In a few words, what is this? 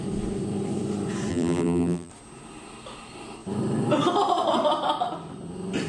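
dog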